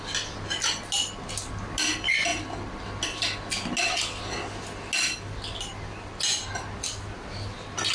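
Metal spoons and forks clinking against ceramic bowls during a meal, in an irregular run of about a dozen sharp clinks.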